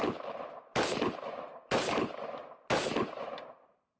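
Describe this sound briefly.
Daniel Defense Mk18 5.56 short-barrelled AR pistol firing semi-automatic strings, each report sharp with a ringing tail.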